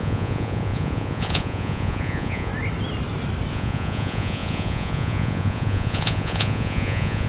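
Birds chirping over a low steady rumble, with a sharp click about one and a half seconds in and two more close together a little past six seconds.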